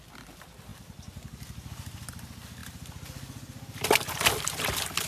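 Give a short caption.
A large fish thrashing in a plastic basin of water.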